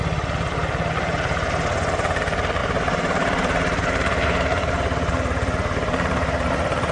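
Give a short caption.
UH-60 Black Hawk helicopter running.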